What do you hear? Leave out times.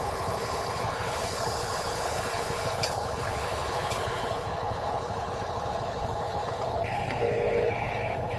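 Steady whine of the small electric motors and gearboxes of a radio-controlled Huina 580 excavator and Huina 573 dump truck at work, with a few sharp clicks.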